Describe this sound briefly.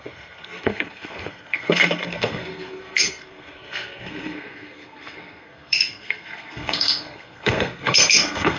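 Lovebirds chirping in short calls among bursts of wing flapping, rustling and knocks, coming irregularly.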